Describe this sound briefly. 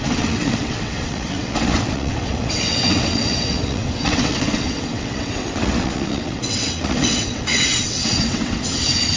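Intermodal freight train cars rolling past: a steady rumble of steel wheels on the rails with repeated clacks.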